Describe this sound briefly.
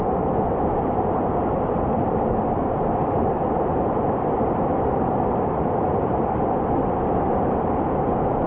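River Usk's Mill Falls rapid rushing and churning: a loud, steady roar of whitewater heard right at water level.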